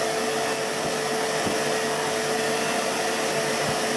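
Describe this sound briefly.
Titan TTB350VAC 1300 W wet and dry vacuum cleaner running steadily with a motor whine while its floor head is pushed over a carpet rug, picking up fluff and dirt.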